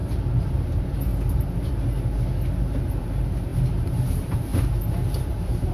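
Oslo tram in motion, heard from inside the passenger cabin: a steady low rumble with a few faint clicks.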